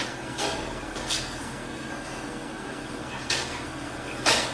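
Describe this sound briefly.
Spring-steel Tinnerman clips clicking and tapping against a sheet-metal panel as they are picked up and pushed onto the holes along its edge.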